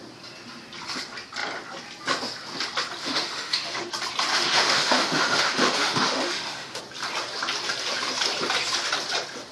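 Water splashing and sloshing in a basin as a young St. Bernard mix dog plays in it, starting about half a second in, loudest in the middle and dying down near the end.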